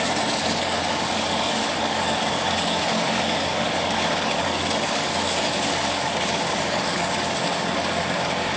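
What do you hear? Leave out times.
Diesel engine of a passing river container barge running steadily, a low drone that grows slightly louder as the stern and wheelhouse come alongside.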